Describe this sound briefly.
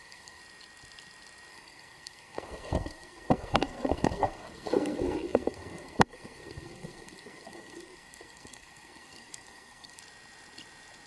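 Underwater ambience picked up through a camera's waterproof housing: a steady hiss with a thin high whine.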